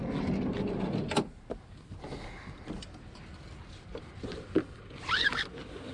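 Handling noise at a car: a scrape of about a second and a half, then scattered clicks and knocks, with a brief high squeak near the end.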